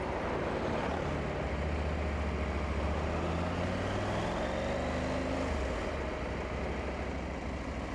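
KTM 890 SMT motorcycle's parallel-twin engine running in traffic over a steady rush of road and wind noise. The engine note rises for a few seconds as the bike pulls away, then drops back about five and a half seconds in.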